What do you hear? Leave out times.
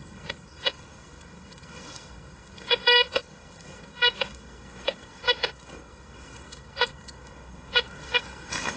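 Pirate Treasure Hunter 2 Pro metal detector in single-tone mode giving short, unbroken beeps as its search coil is swept over a 10 cent coin buried among rusty iron nails.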